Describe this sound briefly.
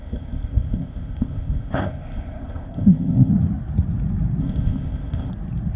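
Muffled underwater rumble and churning water picked up by a phone held underwater.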